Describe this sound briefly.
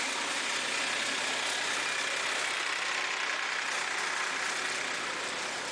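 Farm tractor engines running as a line of tractors drives past one after another.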